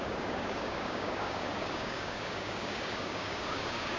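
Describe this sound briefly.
Steady rushing of ocean surf breaking on a pebble beach, mixed with wind.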